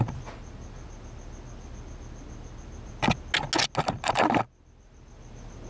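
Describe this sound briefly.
Crickets chirping steadily.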